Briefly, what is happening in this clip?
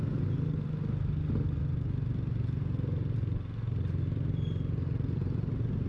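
Motorcycle engine running steadily at low speed, with road and wind noise.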